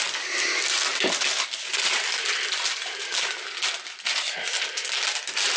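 Crinkly wrapping rustling and crackling as it is handled, with light clicks and knocks scattered through.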